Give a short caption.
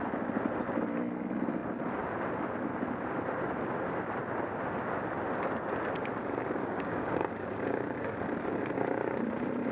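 Dual-sport motorcycle engine running on a rough dirt road.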